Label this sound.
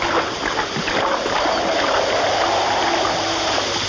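water splashing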